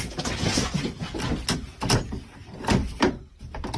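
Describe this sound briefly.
Plastic-and-metal clicks, knocks and scraping as gloved hands work a main breaker loose from the bus of a 100-amp residential electrical panel.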